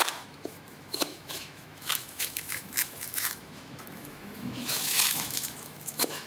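Boning knife cutting and scraping along the ribs of a raw beef forequarter, slicing meat and membrane away from the bone: a run of short, sharp crackling clicks, with a longer cut about four and a half seconds in.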